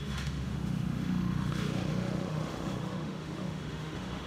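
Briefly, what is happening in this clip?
Motorcycle engine running under way, its pitch rising and falling with the throttle.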